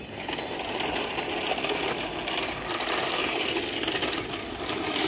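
Henry vacuum cleaner dragged by its hose over stone paving slabs, its small wheels and plastic body rolling and rattling steadily, with a few sharp clacks.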